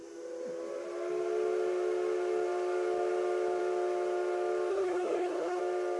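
Steam locomotive C56 160's whistle blowing one long, loud departure blast, several steady tones sounding together. It swells up over the first second or so, holds level, and cuts off sharply at the end.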